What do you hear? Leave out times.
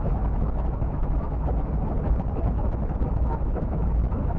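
Steady rumble of a vehicle cruising on a highway: road and wind noise, strongest in the deep bass, with no distinct events.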